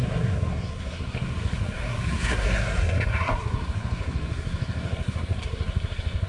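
Motorbike riding through city traffic: a steady low rumble of engine and road noise, with a short higher tone about two and a half seconds in.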